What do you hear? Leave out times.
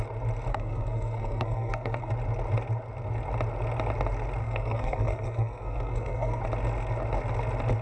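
Steady low rumble of wind and road vibration picked up by a handlebar-mounted GoPro Hero 4 as a bicycle rolls along a concrete path, with scattered small clicks and rattles.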